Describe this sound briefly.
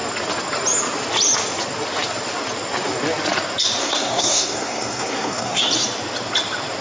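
Forest ambience: a steady, high-pitched insect drone.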